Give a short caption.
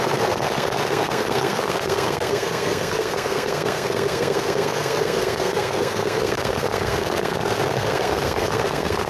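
Steady rain, with rainwater running off a downspout and splashing through the mesh screen on top of a plastic rain barrel in a loud, even hiss.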